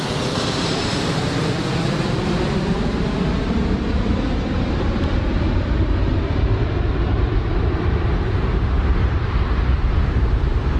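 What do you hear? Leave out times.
Four-engine jet airliner flying away overhead: the engines' whine glides down in pitch as it recedes, while a deep rumble builds and takes over.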